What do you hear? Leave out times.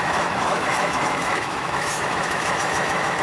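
Tatra 815 8x8 trial truck's diesel engine running under load.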